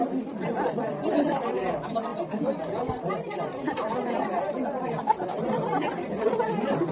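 Overlapping chatter of several voices talking at once, with no single speaker standing out.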